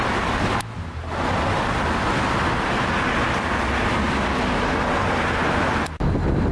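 Steady road traffic noise from a city street, with a short drop about half a second in; near the end it breaks off sharply and comes back louder and deeper.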